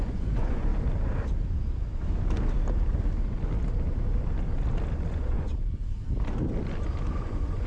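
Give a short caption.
Wind noise on the microphone over the sound of mountain bike tyres rolling down a dirt and gravel trail, steady throughout.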